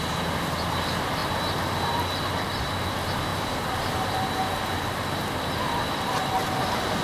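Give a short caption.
A steady outdoor noise of road traffic.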